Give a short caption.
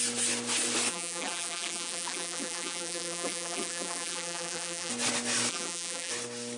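Repeated rubbing strokes of a dauber brush over veg-tan leather, working neatsfoot oil into the finish.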